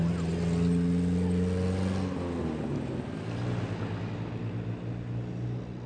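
A motor vehicle's engine running close by, its pitch dropping about two seconds in as it goes past, then slowly fading.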